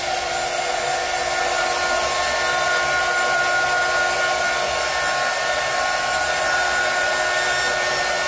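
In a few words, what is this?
heat gun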